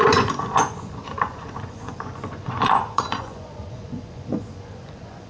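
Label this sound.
bicycle chain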